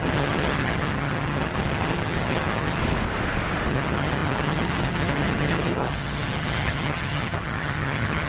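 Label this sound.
wind noise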